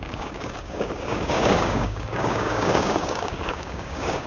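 Rustling and sloshing as the rope-tied sacking cover is opened on a drum of straw soaking in water, in several uneven waves of noise.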